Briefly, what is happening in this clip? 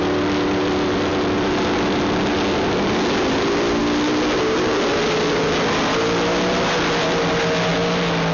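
Two drag-racing cars launching at full throttle one after the other.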